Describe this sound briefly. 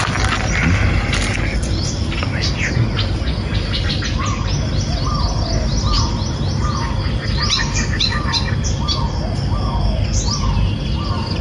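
Several birds chirping and calling over a steady outdoor background hum.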